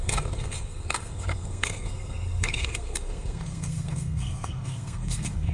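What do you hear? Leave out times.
Outdoor ambience: a steady low rumble with scattered sharp clicks and faint bird chirps.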